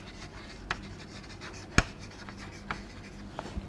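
Chalk writing on a blackboard: faint scratching with a few sharp taps, the loudest about two seconds in.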